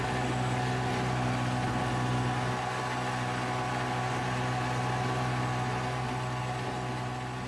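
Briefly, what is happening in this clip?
Boat's outboard motor running steadily at cruising speed, a constant drone over the rush of wind and wake water.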